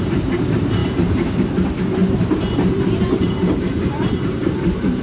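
Narrow-gauge park train rolling along its track, heard from an open-sided passenger car: a steady low rumble of the running gear, with a few faint clicks near the end.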